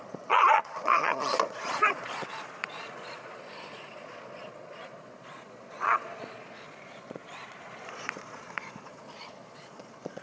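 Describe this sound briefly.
German Shepherd puppy barking.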